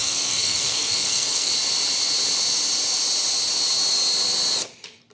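Hercules HC92K1 20-volt brushed cordless drill running at steady speed with a high motor whine as a 5/32-inch bit bores into a wooden board. It stops about four and a half seconds in and starts again just before the end, the whine rising as it spins back up.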